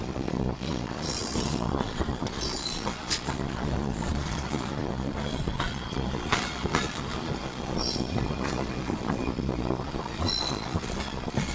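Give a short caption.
Tezgam Express passenger coaches running along the track, heard from an open coach window: a steady heavy rumble of wheels on rail with irregular clicks and clanks, and a few brief high squeals.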